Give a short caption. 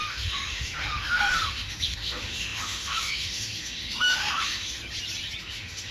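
Many birds chirping and calling together in a dense, continuous chatter, with short louder calls scattered through it.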